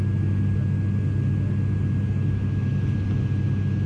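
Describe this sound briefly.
Steady drone of an airliner in flight: a strong low hum with a thin high whine held steady over it, unchanging throughout.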